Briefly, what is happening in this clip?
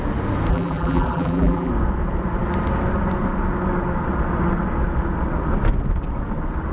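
Suzuki Jimny 1.5 DDiS four-cylinder turbodiesel heard from inside the cabin while driving, its pitch climbing and dropping as it pulls through the gears, over tyre and road noise.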